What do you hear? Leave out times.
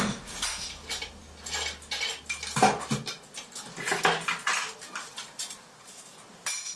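Irregular light clinks and knocks, some louder than others.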